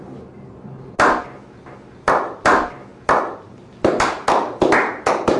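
A slow clap by a small group of men: single hand claps a second or so apart, quickening from about three and a half seconds in to a steady run of about five a second.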